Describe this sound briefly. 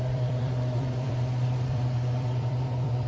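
A steady, unchanging low machine hum with several overtones above it, its level even throughout.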